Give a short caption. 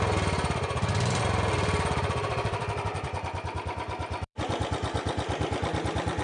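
Royal Enfield Bullet 350 BS6's 346 cc single-cylinder engine ticking over with an even thump from the stock exhaust.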